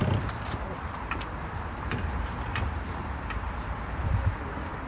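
Steady low outdoor rumble, with faint ticks over the first few seconds and two dull low thumps, one just after the start and one about four seconds in.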